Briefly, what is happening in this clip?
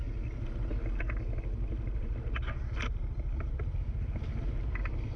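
Steady low rumble of a small motorcycle engine running at low speed close by, with scattered clicks and rattles.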